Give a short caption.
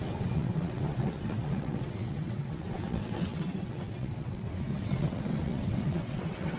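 Diesel locomotive of an express passenger train approaching and passing close by.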